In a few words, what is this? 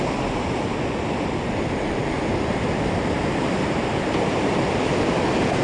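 surf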